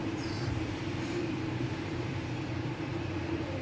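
Soft breath blowing to cool a hot forkful of pancake, over a steady low hum and rush of kitchen background noise.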